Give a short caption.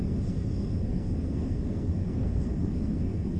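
Steady low rumble of a streetcar running along its rails, heard from inside the car.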